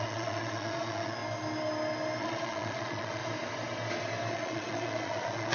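iRobot Roomba J7+ robot vacuum running: a steady motor whir over brush and suction noise, with a sharp click near the end.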